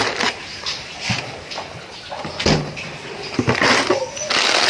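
Clear plastic bags being handled: faint rustles and small clicks, a single sharp knock about two and a half seconds in, then plastic crinkling steadily near the end.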